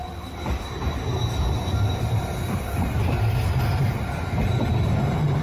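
Hiroden 5000-series Green Mover low-floor tram pulling away and rolling past: a short rising whine at the start, then a building low rumble of wheels on rail with a few sharp clacks over the rail joints.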